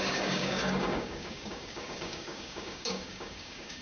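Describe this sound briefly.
Metal grill grate scraping and clattering as it is handled and pulled out from under the charcoal top-heat tray, the steak on it sizzling.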